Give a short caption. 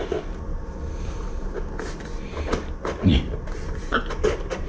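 Gift-wrap paper rustling and small boxes being handled as a present is unwrapped, with scattered light clicks and taps.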